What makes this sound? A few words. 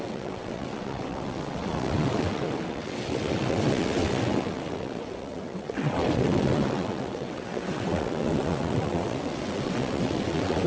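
wind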